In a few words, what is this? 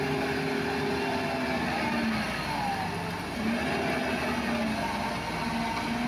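diesel engine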